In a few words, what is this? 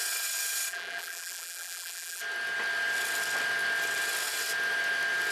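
wood lathe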